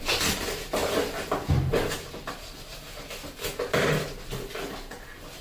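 A cardboard box of drinking glasses being opened by hand: soft rustling and light knocks, with one sharp, loud knock about three and a half seconds in.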